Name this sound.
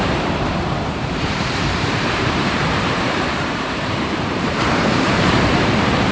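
ocean waves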